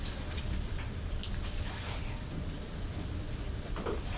Quiet sounds, Den Haag, Nederland - Quiet sounds in the library
Quiet sounds in the reading room of the Central Library in The Hague.
Binaural recording.